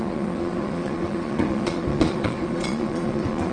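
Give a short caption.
Paintbrushes being rinsed in a plastic tub of water: scattered light clicks and taps of the brushes against the tub, with faint swishing of water, over a steady low hum.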